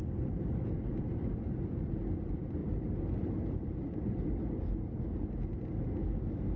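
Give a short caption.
Cabin noise of an Airbus A321-200 heard over the wing during landing.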